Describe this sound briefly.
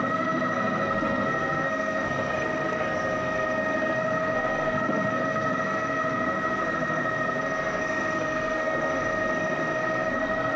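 Helicopter running steadily, heard from on board: a constant high whine over an even rushing noise.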